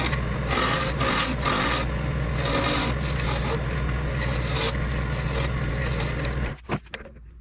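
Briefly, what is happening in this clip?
Wood lathe running steadily while a hand turning tool scrapes and cuts a groove, sized for a brass band, into a spinning black walnut and epoxy duck call blank.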